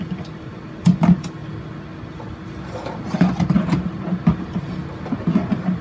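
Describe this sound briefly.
Handling noise from mounting a staghorn fern: a plastic mounting board knocks and clicks against a plastic tub, and gloved hands rustle over a sphagnum moss ball.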